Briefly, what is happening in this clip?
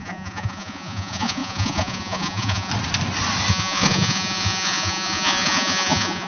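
Cat knuckleboom log loader's diesel engine running under hydraulic load as it drags pine stems through a pull-through delimber, with scattered knocks and cracks of limbs and wood.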